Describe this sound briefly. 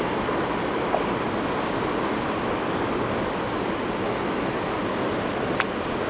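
Steady rush of a fast river running through rapids.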